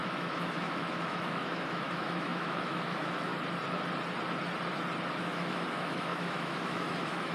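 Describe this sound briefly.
Steady room hum and hiss with a constant low drone.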